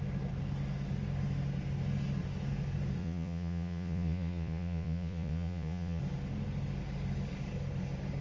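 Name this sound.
helicopter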